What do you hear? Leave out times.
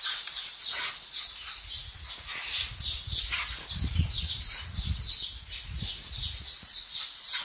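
Huskies and a pointer-type dog vocalizing while they play-fight: low rumbling sounds.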